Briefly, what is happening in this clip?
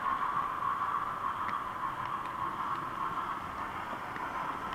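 H0 scale model train running on the layout, picked up close by a camera riding on the train: a steady whirring hiss with faint, irregular clicks.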